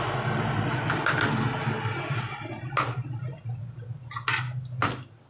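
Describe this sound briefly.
A metal spoon clicks and taps against a plastic food container as it scoops marinade over raw chicken wings, in several sharp, uneven clicks.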